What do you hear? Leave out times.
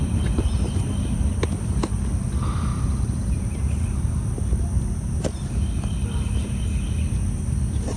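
Outdoor ambience: insects droning steadily and high, over a low steady rumble, with a few faint clicks and short chirps.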